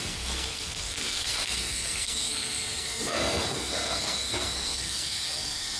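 Podiatry drill with a fine burr running steadily with a small-motor whine and hum, used to burr down a hard corn on a toe. There is a short, rougher, louder stretch a little past three seconds in.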